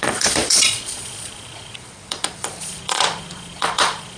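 Sharp metal clicks and clinks of small steel screwdriver bits handled in a plastic bit case and fitted to an aluminum precision screwdriver: a quick run of clicks in the first second, then several more about three to four seconds in.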